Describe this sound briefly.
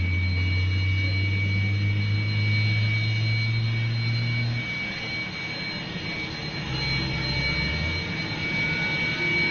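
Su-30MKM's twin AL-31FP turbofan engines running on the ground, a steady high turbine whine over a low hum.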